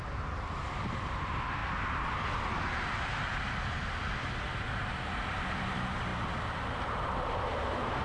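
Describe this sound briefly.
Steady wind and road noise from riding a road bike among traffic, heaviest as a low rumble.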